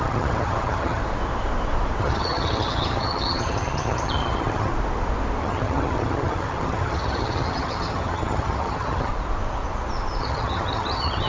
Soundscapes > Nature
AMBForst Birds and distant highway sounds from a field at the Ekebacken nature reserve, Lyckeby, Sweden
Recorded 14:27 02/06/25 Afternoon in this leafy nature reserve with a light breeze. It’s in between urban areas so there’s a constant sound from traffic far away. However in the field there’s trees rustling, and birds such as warblers, redstarts, jackdaws, blue tits and at the end a blackbird. Zoom H5 recorder, track length cut otherwise unedited.
Forest, Birds, Field, Blue, Wind, Redstart, Karlskrona, Sweden, Blackbird, Jackdaw, Traffic, Crow, Highway, Reserve, Afternoon, Distant, Field-Recording, Warbler, Lyckeby, Tit, Light